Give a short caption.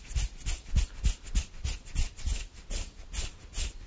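Fast, rhythmic hand sounds right at a condenser microphone.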